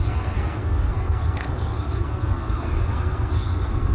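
Wind rumbling on the microphone, with a few faint bird chirps and one sharp click about one and a half seconds in.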